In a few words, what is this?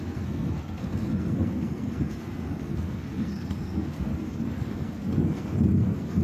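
thunderstorm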